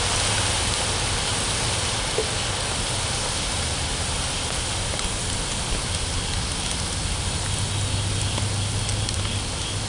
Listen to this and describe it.
Soundscapes > Other
Extinguishing fire at night camping, NSW, Australia
Extinguishing, fire, insects, night, camping